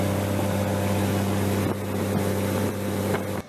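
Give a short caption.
Carrot harvester running: a loud, steady engine drone with machinery noise, changing abruptly several times.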